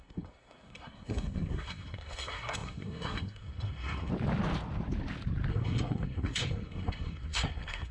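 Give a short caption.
Wind buffeting the microphone of a handheld camera as an irregular low rumble.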